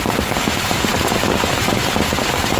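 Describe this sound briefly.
Heavy rain falling steadily on forest foliage and wet stone, a dense patter of drops.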